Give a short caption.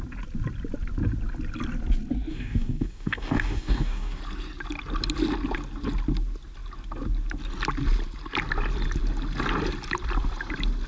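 Water sloshing and gurgling against a windsurf foil board, heard through a camera at and below the waterline, with a steady low rumble and scattered sharp knocks.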